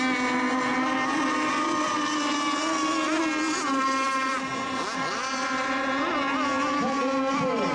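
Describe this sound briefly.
Several radio-controlled race boats' small engines running flat out together, their overlapping high-pitched whine dipping and climbing in pitch several times as boats pass and turn.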